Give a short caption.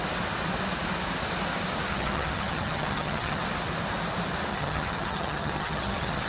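Steady rushing of a rocky mountain stream, an even hiss throughout.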